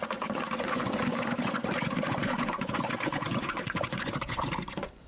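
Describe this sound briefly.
Honda-engined OBRA petrol cement mixer running, its tipped drum pouring a thin, wet cement slurry into a bucket.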